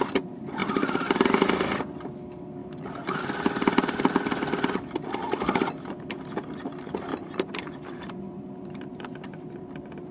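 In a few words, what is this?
sewing machine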